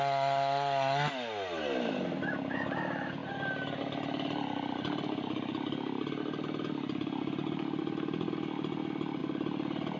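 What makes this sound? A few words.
chainsaw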